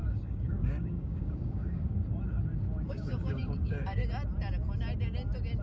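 Steady low road and engine rumble inside a moving car's cabin, with an indistinct voice from the car radio over it, clearer in the second half.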